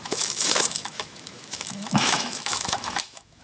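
Crinkling and rustling of cassette magnetic tape, wound into the recorder's drive mechanism, as it is picked and pulled free, with many sharp clicks. There is a brief quiet gap about three seconds in, then a loud click.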